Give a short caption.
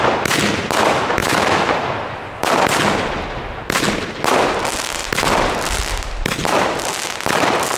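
Weco Red Star 3 firework battery firing.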